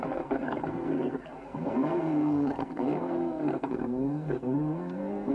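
Rally car engine on a gravel stage, running steadily at first, then revving hard, its pitch climbing and dropping back in about five quick surges as the car drives off.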